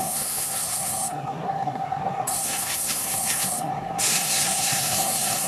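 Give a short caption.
Airbrush spraying Tamiya X-6 orange paint in short bursts, its hiss cutting in and out more than a dozen times over a steady machine hum.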